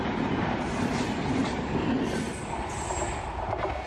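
Express train coaches passing close at speed: a steady rumble and clatter of steel wheels on the rails, with a brief thin high squeal about three seconds in.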